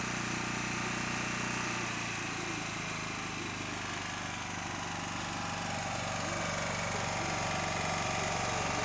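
Small engine of a DeWalt 4300 machine running steadily. Its pitch shifts slightly about two seconds in, and it grows a little louder over the second half.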